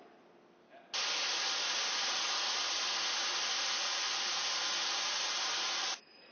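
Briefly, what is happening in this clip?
Loud, steady hiss of compressed air from air casters floating a heavy steel platform while it is pushed across the floor.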